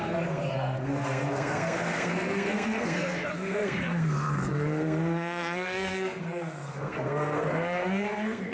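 Rally car engine revving hard on the stage, its pitch repeatedly falling and climbing as it changes gear, with a short drop in loudness near the end.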